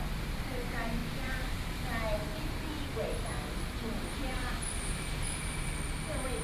Fuzhou Station, Banqiao Dist., New Taipei City - in the station platform
in the station platform
Sony PCM D50+ Soundman OKM II
Banqiao District, New Taipei City, Taiwan, June 2012